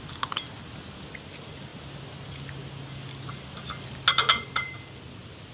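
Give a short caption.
A German Shepherd eating from her food bowl: scattered crunching and clicks.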